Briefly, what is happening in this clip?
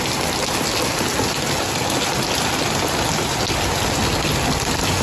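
Rain falling steadily, with scattered sharp taps of drops hitting a nearby surface.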